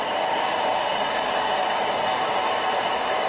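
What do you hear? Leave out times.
A few light clicks.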